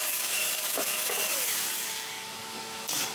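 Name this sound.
nail gun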